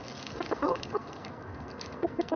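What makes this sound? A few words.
rooster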